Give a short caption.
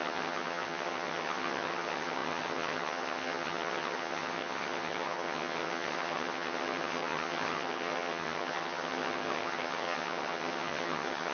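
A shallow, rocky river rushing over stones and through small rapids, a steady, unbroken rush of water.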